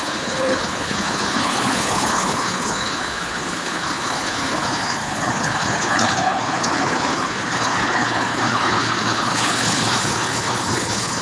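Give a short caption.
Street traffic passing: a steady rush of tyre and engine noise.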